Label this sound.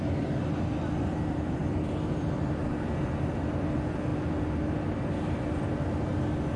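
construction machinery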